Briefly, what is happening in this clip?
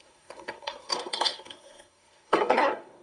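Steel wrist pin, piston and connecting rod from a Chevy small-block being handled on a wooden workbench.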